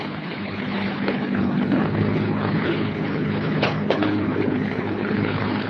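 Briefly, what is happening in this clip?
Boat engine droning steadily over a hiss.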